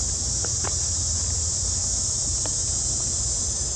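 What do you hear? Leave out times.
Loud, steady, high-pitched buzz of a daytime insect chorus, most likely cicadas, running without a break. A few faint ticks sound over it.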